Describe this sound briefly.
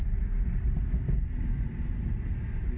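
Porsche 911 Targa 4S (991.2) twin-turbo flat-six heard from inside the cabin under hard driving.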